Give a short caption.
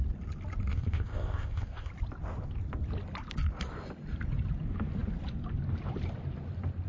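Wind and sea water sloshing around a fishing kayak on open ocean, rising and easing.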